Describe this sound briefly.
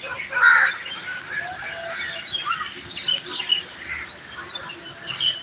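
Birds calling, faint.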